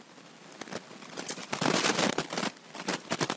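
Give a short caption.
Computer keyboard typing: three short bursts of key clicks with quiet between them.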